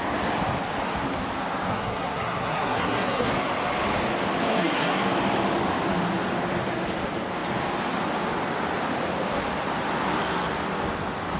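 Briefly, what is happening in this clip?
Outdoor ambience on a highway bridge: steady wind noise and road traffic from cars crossing the bridge.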